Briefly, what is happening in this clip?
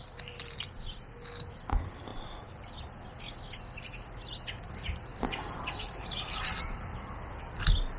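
Whittling knife slicing small chips from a wooden dowel: scattered soft clicks and scrapes, with a few low knocks of handling. Birds chirp in the background.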